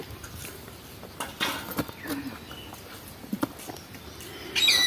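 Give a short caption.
Scattered faint knocks and scrapes as a bottle gourd is cut against a boti blade and set down on a woven basket.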